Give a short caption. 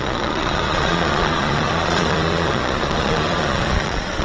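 Kubota M6040SU tractor's diesel engine running under load in deep mud.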